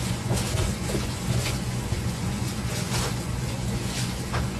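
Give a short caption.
Rummaging through a low kitchen cupboard for a bag of rice: scattered knocks of items being moved and brief rustling.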